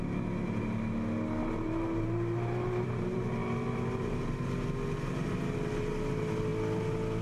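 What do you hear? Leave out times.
AC Cobra's Ford V8 at racing speed, heard from its open cockpit with wind rushing past.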